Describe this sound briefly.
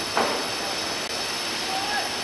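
Referee's whistle.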